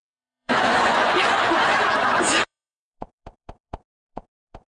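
A loud two-second snatch of noisy TV channel audio starts about half a second in and cuts off abruptly. Then comes a run of short, identical interface clicks, about three a second, one for each step as the channel guide scrolls down.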